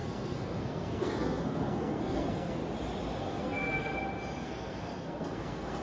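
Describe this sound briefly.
A Boston MBTA subway train rumbling through the underground station.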